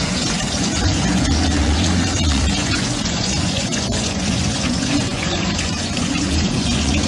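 Water running steadily from a garden hose into a tub, a low even rush.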